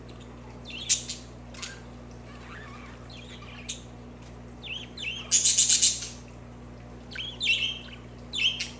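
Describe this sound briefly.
Budgerigars chirping.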